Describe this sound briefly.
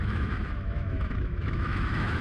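Mercury 2.0 V6 135 two-stroke outboard running at high speed on a sport boat, mixed with heavy wind and water rush.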